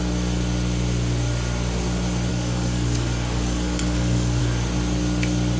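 Steady low mechanical hum made of several fixed tones, with a few light clicks of a metal fork against a ceramic bowl, the sharpest about halfway through and just before the end.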